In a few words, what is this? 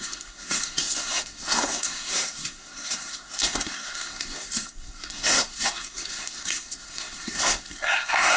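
rooster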